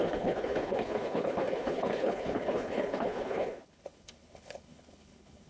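Passenger train running, heard from inside the carriage: a steady rumble with frequent irregular clicks and knocks. It cuts off abruptly about four seconds in, leaving low quiet with a few faint ticks.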